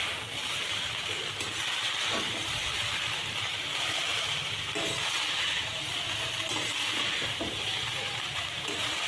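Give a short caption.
Metal spatula scraping and turning par-boiled basmati rice in a kadai of hot oil, ghee and cumin, mixing it through, with a steady sizzle underneath.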